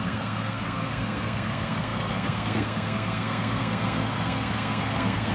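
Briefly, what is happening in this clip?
John Deere 4640 tractor's diesel engine running steadily with a low hum.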